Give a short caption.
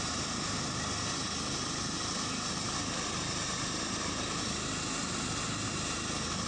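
Eurocopter EC135 air ambulance helicopter running on the ground with its rotors turning: a steady turbine whine over an even rush of engine and rotor noise, holding level throughout.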